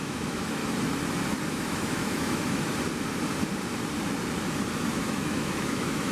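Steady rush of Blackwater Falls, a large waterfall in full flow pouring over a rock ledge into the river below.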